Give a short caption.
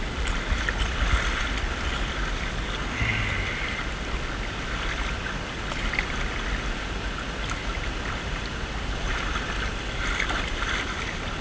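Steady rush of fast, muddy creek water around a moving kayak.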